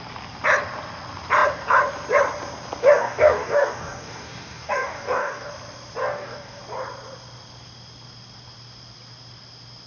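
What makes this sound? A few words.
dog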